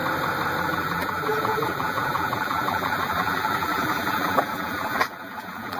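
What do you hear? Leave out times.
Ford F-250 Power Stroke V8 turbo-diesel idling steadily.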